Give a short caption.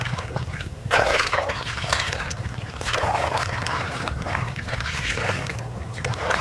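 Hands and bare feet splashing and squelching in shallow muddy water, irregular sloshes and splashes throughout.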